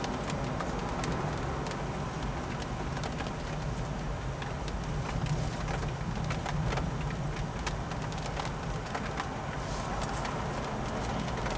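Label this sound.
car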